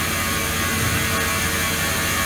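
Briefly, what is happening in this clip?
Ultrasonic water-tank apparatus running with water flowing in through a tube: a steady low hum and hiss with many thin, high steady tones over it.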